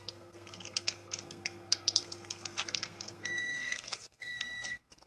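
Sponge ladyfinger biscuits crackle lightly as hands press them into a springform pan, over the steady hum of a microwave oven running. About three seconds in, the hum stops and the microwave beeps, a high beep about once a second, signalling that its cooking cycle is done.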